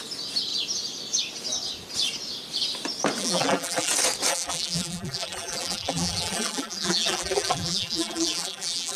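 Cardboard product box being handled and opened: a knock about three seconds in as it is set down, then rustling of the lid flap and packing inserts. Small birds chirp in the background.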